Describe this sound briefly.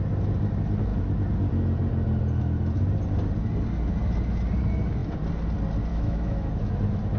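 Side-by-side UTV engine running under changing throttle.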